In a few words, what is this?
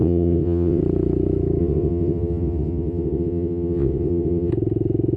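dirt bike engine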